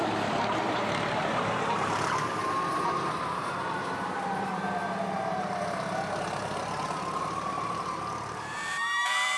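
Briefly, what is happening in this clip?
Several fire trucks' sirens sound at once as the trucks pass one after another. Sirens wail up and down and yelp in a fast warble over the low hum of the truck engines.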